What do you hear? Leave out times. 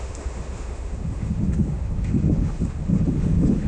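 Small sea waves washing in over a rocky shoreline, with gusts of wind rumbling on the microphone.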